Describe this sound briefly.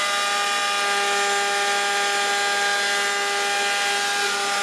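Router mounted in a router table, spinning a keyhole bit at full speed: a steady high whine.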